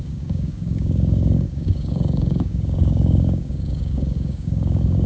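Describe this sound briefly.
F2 Savannah cat purring while relaxed and dozing.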